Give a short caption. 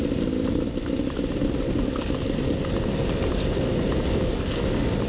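Off-road dirt bike engine running under a rider's throttle on a rough trail, its note rising and falling as the throttle is opened and closed, heard close up from the bike itself.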